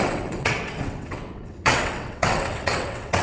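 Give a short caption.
Hands and forearms striking the wooden arms and trunk of a Wing Tsun wooden dummy (mook yan jong).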